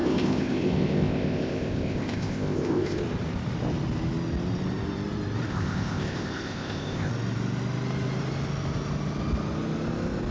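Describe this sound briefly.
A large group of motorcycles riding in a column, many engines running at once.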